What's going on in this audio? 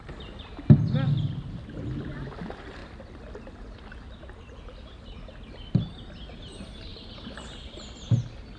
Soundscapes > Nature
Canoe along the river
Canoe in a calm river
water, river, kayak, field-recording, nature, canoe